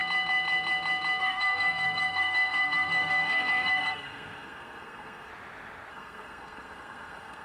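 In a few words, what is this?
crossing bell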